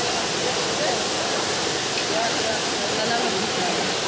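Steady rush of a small waterfall and rapids pouring over rocks into a river, with faint distant voices.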